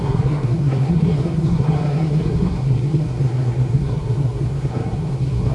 contact microphones on construction fence